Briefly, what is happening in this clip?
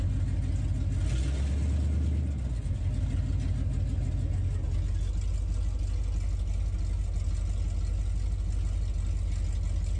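Freshly rebuilt Chevrolet 454 big-block V8 running loudly with no air cleaner fitted.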